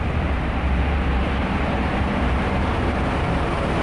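Road traffic going past: a steady low rumble of engines and tyre noise.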